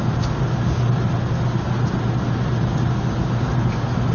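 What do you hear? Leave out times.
Cabin noise of a Tokaido Shinkansen train pulling out of the station and gathering speed: a steady low rumble.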